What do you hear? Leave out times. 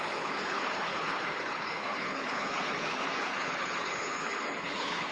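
City buses running and moving about a bus lot.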